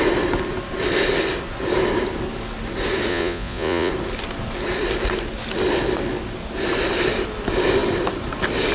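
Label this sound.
breathing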